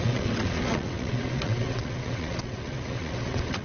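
Old car's engine running steadily at low revs as the taxi drives along and comes to a stop, with a few sharp clicks, the last just before the end.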